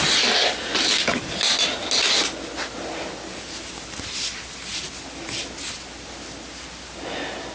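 Yarn and knitted fabric rustling and scraping as a crochet hook is worked through the seam and the yarn pulled through. There is a run of rough strokes and a sharp click about one and a half seconds in, then only faint handling sounds.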